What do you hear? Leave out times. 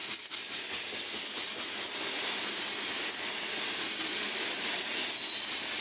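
Loaded oil tank cars of a freight train rolling past, steel wheels clattering steadily on the rail. The clatter carries loud pounding from flat spots worn on the wheels.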